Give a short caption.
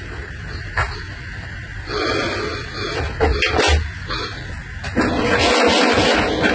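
Small craft iron handled and pressed over a starched fabric strip on a table.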